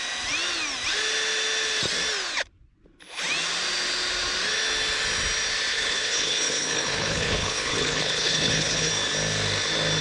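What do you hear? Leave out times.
Ryobi cordless drill boring a hole through 1-inch poly pipe.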